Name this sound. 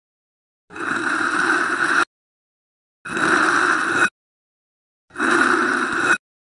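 knife cutting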